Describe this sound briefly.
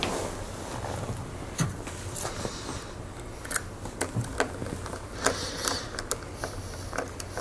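Small clicks, ticks and scrapes of a precision screwdriver turning small screws into plastic model-kit parts, with an occasional sharp tap of a part or tool on the table.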